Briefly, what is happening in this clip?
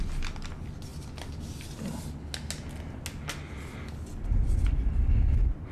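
A plastic spoon of salmon roe handled close to a condenser microphone: scattered small clicks and rustles.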